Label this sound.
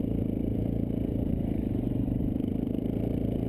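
ATV engine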